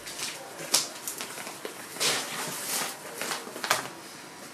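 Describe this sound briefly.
A handful of light knocks and clicks over a quiet, steady room hiss.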